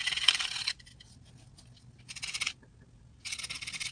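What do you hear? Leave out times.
A steel blade scraping the cosmoline-soaked wood of a Lee Enfield rifle stock, stripping the soiled surface down toward bare wood.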